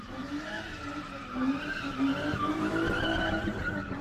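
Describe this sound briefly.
BMW E30 325i being spun in tight circles: the straight-six is held at high revs, its note wavering up and down, while the rear tyres squeal and skid on the tar.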